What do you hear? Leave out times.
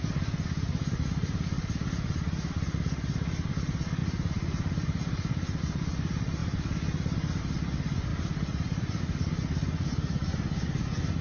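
Small motor scooter engines running steadily, heard from a moving scooter riding close alongside others.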